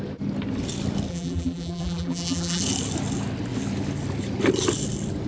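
A steady low engine hum carries on throughout, with wind buffeting the microphone. There is a short scuff about four and a half seconds in.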